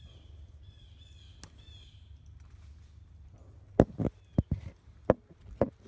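A bird calls a short run of high, downward-sliding notes. About three and a half seconds in come several loud, sharp knocks and crunches as the handheld camera is jostled and moved over dry leaf litter.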